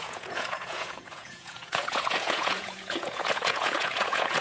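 Hand scraping through wet sand in a plastic toy dump truck's bed, then water splashing and trickling, louder from about two seconds in, as a small toy car is lifted out of shallow muddy water and water pours off the truck.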